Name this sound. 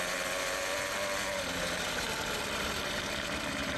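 quad bike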